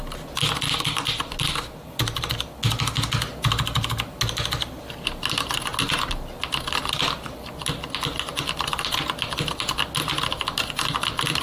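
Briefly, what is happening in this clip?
Fast typing on hand-lubed Marspro mechanical keyboards with Cherry switches, a dense run of key strokes with a few short pauses.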